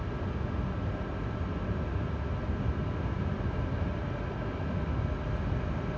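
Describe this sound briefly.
Electric locomotive of a standing ICRm intercity train running its cooling fans and electrics.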